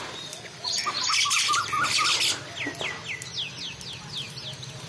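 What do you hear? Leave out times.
House sparrows chirping in short quick series of repeated notes.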